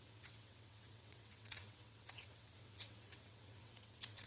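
Shell of a cooked shrimp being peeled off by hand: a few faint, short crackles as the shell cracks and tears away, with a small cluster of them near the end.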